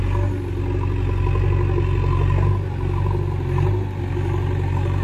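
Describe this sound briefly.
Heavy diesel engine running at a steady low speed, its level rising and falling a little.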